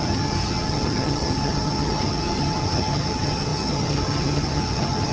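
A steady, loud rumbling drone with a constant hum on top that does not change.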